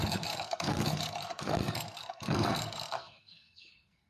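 Backpack sprayer's small petrol engine being pull-started: several quick recoil-starter pulls, a little under a second apart, crank the engine without it catching, and the pulls stop about three seconds in. The engine will not start; its carburettor air setting is still being adjusted.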